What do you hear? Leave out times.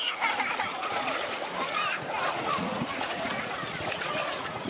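Many voices of children and bathers chattering and calling over one another, with water splashing close by as a man wades on hands and knees through shallow sea water with a child on his back.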